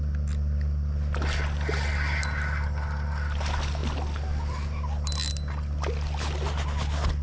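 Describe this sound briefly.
A steady low hum under light water sloshing and gurgling against a small boat.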